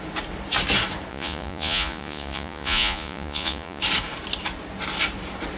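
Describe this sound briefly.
A fish fillet being coated in a bowl of crushed crackers, the dry crumbs rustling in short, irregular bursts as a hand presses and turns it, over a low steady hum.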